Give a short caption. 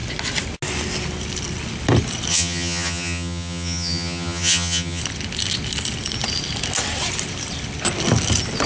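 Handling sounds in a plastic kayak: scattered knocks and splashes.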